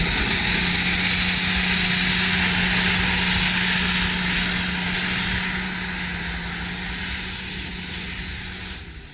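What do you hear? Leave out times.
Lifted 4x4 off-road truck on large mud tyres driving past and away through deep snow.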